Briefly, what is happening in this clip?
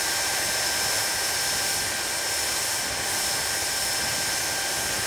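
Hawker Siddeley Nimrod's Rolls-Royce Spey turbofan engines running at a steady speed: a loud even rush with a constant high-pitched whine.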